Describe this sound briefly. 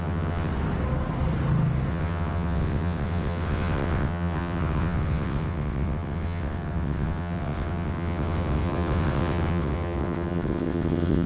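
City road traffic heard from a moving car's external microphone: a steady low engine and tyre rumble with vehicles passing.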